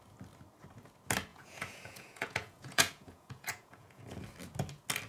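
K'nex plastic rods and connectors being handled and clipped together by hand: several sharp plastic clicks with softer rustling between them.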